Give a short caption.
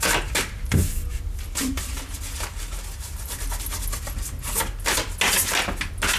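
A deck of oracle cards being shuffled by hand, a quick irregular run of sharp card clicks.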